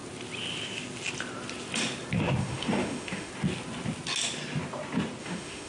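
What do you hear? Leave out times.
Scattered light knocks and clicks of small objects being handled on a shelf by a toddler.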